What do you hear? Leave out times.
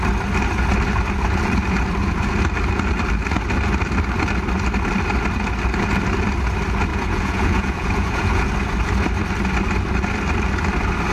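Onboard sound of a 360 sprint car's V8 engine running hard at racing speed.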